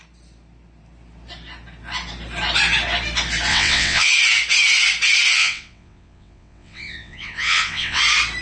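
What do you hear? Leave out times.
Cockatoo screeching in three harsh bouts.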